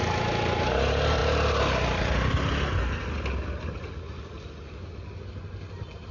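TVS Scooty Pep scooter's small petrol engine revving up as the scooter pulls away, then fading steadily as it rides off.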